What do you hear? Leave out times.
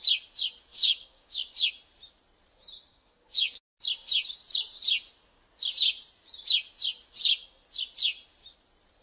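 Small songbird chirping in quick, high runs of notes.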